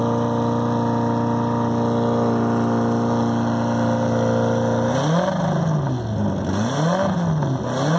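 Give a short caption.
Ford RS1700T rally car's turbocharged four-cylinder engine idling.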